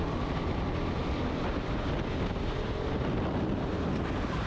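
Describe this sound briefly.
Go-kart running at racing speed, heard from on board: a steady drone from the kart's motor whose pitch rises and falls a little with speed through the corners, over wind noise on the microphone.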